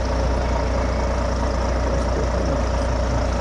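Heavy Volvo semi-truck's diesel engine idling steadily while the truck sits stuck in the mud.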